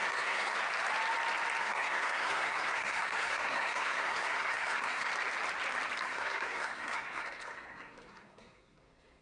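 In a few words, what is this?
applause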